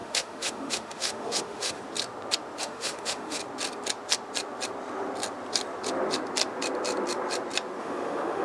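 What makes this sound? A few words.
brush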